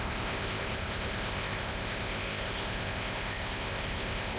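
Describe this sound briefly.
Large band sawmill running steadily, its band blade sawing through a big log with a continuous low hum and hiss.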